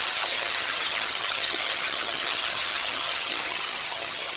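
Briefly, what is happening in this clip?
Water from a burst underground pipe welling up around the edges of a manhole cover and running off across flooded asphalt.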